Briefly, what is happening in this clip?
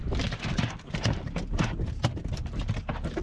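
A freshly landed marine catfish thrashing on a boat deck: a run of irregular slaps and knocks over a steady low hum.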